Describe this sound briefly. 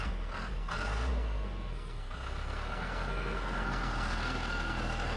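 Diesel engine of a cargo truck working under load as it crawls up a steep dirt slope, helped by a cable pulling from ahead.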